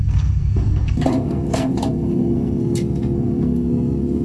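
Light metallic clicks and clinks of a bolt, washer and hose bracket being fitted against a steel grill frame, over a steady hum of several held tones that starts abruptly about a second in.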